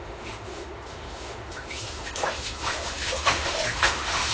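Bath water sloshing and splashing as a dog moves about in a filled bathtub: faint at first, then a run of irregular splashes from about one and a half seconds in that grow louder.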